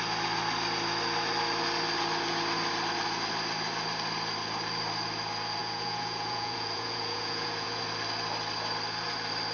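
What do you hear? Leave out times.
Small tractor's diesel engine running steadily under load while pulling cage wheels and a leveling board through flooded paddy mud, with a steady high-pitched whine above it.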